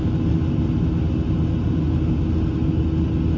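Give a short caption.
Jet airliner's engines and airflow heard from inside the passenger cabin during the climb after takeoff: a steady, deep rumble with a constant low hum running through it.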